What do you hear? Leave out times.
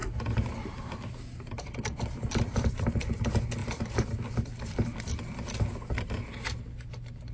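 Scattered small clicks and rattles of hands working stiff copper electrical wires around a light switch, as a hooked wire is fitted and tightened under the switch's terminal screw.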